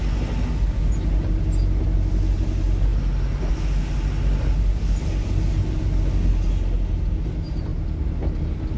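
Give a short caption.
Engine and road noise of a moving vehicle, heard from inside while driving: a steady low rumble with tyre hiss.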